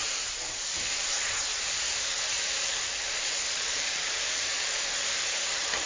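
Fenugreek and dill leaves with potato pieces sizzling steadily in oil in an iron kadhai as a spatula stirs them. The hiss is the leaves' own water steaming off as they heat and wilt down.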